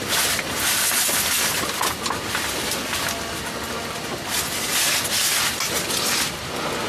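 Soft rustling and shuffling of people moving inside a hunting blind, in two short bursts, with a few faint ticks and one sharp click about five and a half seconds in.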